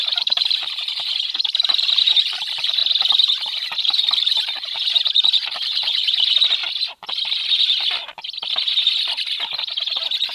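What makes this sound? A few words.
stork chick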